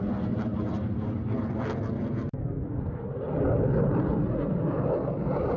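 Fighter jet engine roar from an aircraft flying overhead: a steady, loud rumble that breaks off for an instant at a cut and then comes back louder, growing as the jet nears.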